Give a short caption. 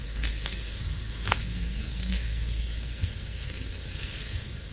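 Weeds being pulled and cut by hand in a garden bed: rustling foliage with a handful of sharp snaps and clicks, over a thin steady high insect trill.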